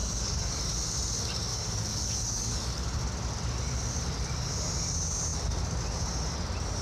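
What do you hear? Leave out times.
A chorus of Brood X periodical cicadas: a dense, steady, high-pitched drone that swells and ebbs in slow waves.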